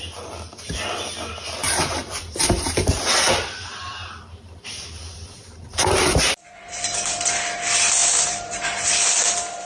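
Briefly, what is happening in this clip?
A small ball rolling and knocking around inside a cardboard box as a cat bats at it.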